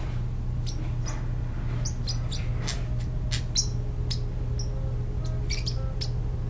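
Pet parrotlets chirping: about twenty short, high chirps in an irregular series, the loudest about three and a half seconds in, over a low steady hum.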